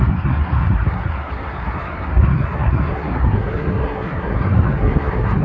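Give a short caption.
Footsteps and low thuds of wind and handling on the microphone of a camera carried while walking on a sidewalk.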